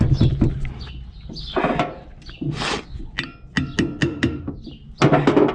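Hammer striking the steel of a tractor-mounted rotary tiller while it is being unhitched, with a quick run of about half a dozen ringing metallic taps around three and a half seconds in. Louder knocks and scrapes of metal come around the taps, the loudest near the end.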